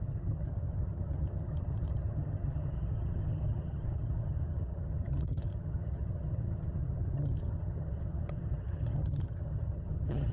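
Car running down the road heard from inside the cabin: a steady low rumble of engine and tyre noise with a faint hum and a few light knocks.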